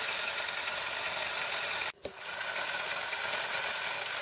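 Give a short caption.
Old Hornby model locomotive's DC electric motor and gear train running on the bench, a steady whirr.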